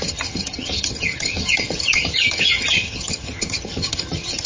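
Quick taps, several a second, on a hand-built clay pot being shaped, thinning out near the end. A small bird chirps a run of short falling notes in the middle.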